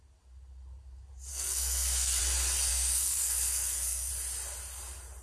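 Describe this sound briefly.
Shitali breath: a long hissing inhale drawn through the rolled tongue.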